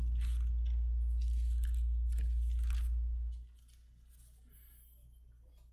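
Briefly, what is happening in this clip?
Thin Bible pages being leafed through and rustling, picked up close by a handheld microphone in several short rustles.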